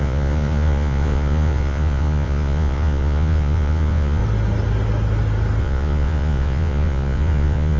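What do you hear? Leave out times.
A road vehicle's engine drones steadily and loudly while driving.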